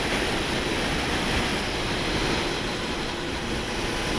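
Steady wind rush on the camera's microphone while riding a 1999 Honda CBR900RR FireBlade at road speed, with the bike's inline-four engine and tyre noise running underneath.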